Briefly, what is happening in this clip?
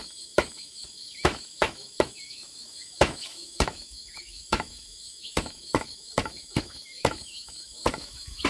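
Steady chorus of insects.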